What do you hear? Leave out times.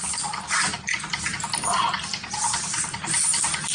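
Long-tailed macaques chewing food, irregular wet clicks and smacks of their mouths a few at a time.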